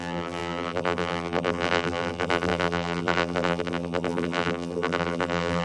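Train passing on the railway line, wheels clattering over the rails, getting louder about a second in and running on steadily.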